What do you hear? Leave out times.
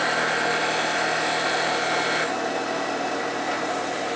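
CNC-converted wood lathe running and turning a wooden spindle, the cutter working along it. A steady machine whine runs throughout.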